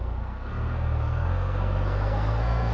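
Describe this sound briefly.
Can-Am Spyder RT Limited's three-cylinder engine under way.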